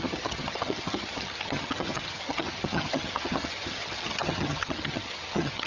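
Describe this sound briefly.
Steady rain falling on leaves and grass stems, with many separate drops striking close by.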